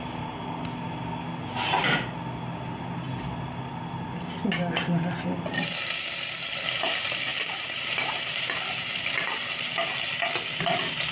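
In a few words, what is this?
frying onion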